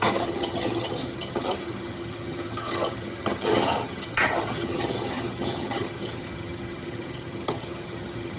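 Steel spoon stirring thick gravy in a metal kadai, clinking and scraping against the pan, with sharp clinks scattered throughout and a longer run of scraping about three and a half seconds in.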